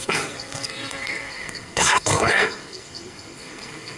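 Insects calling in a faint, fast, even pulse, with short bursts of rustling in dry grass and undergrowth, the loudest about two seconds in.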